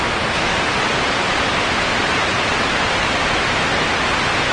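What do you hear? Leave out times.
Shallow rocky stream rushing over rocks in small rapids: a steady, even rush of water that does not change.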